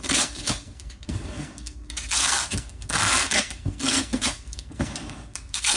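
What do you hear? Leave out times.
Corrugated cardboard flaps being bent, creased and rubbed down by hand.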